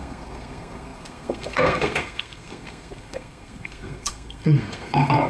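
A woman tasting white wine from a stemmed glass: light knocks and clinks of the glass on a wooden table, with short wordless vocal sounds about one and a half seconds in and again near the end.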